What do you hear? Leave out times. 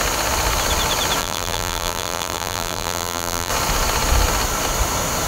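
Outdoor rural ambience: a low wind rumble on the microphone.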